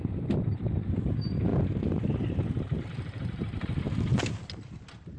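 Wind buffeting the microphone: a loud, uneven low rumble with a few brief knocks, easing off near the end.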